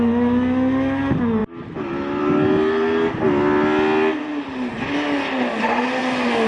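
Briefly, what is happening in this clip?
Ford Fiesta rally car engines revving hard.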